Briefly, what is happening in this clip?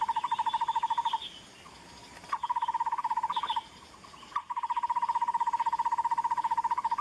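Looped lure-call recording of a takur bukit barbet.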